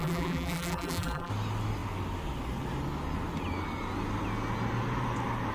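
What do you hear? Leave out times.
Low steady engine drone that holds for most of the clip over a constant hiss, with a few faint, short bird whistles above it.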